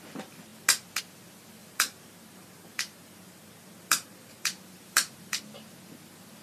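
Sharp clicks, about nine of them at uneven intervals, over a faint steady low hum.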